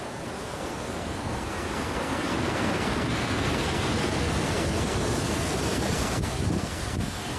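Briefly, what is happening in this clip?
Storm surf on the Black Sea in a six-point sea.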